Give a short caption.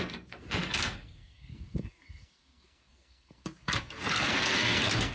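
Doors on a Unimog fire truck being slid and banged shut: two long runs of rattling, each broken by sharp bangs.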